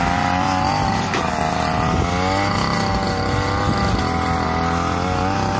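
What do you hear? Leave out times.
Backpack brush cutter's small engine running at high revs while its blade cuts tall grass, the pitch wavering up and down as the load changes.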